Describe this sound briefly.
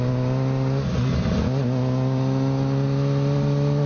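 Sport motorcycle engine idling steadily.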